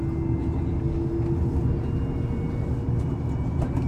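Busan-Gimhae light rail train running along its track, heard from inside the car: a steady low rumble of wheels on rail with a faint motor whine that rises slightly in pitch.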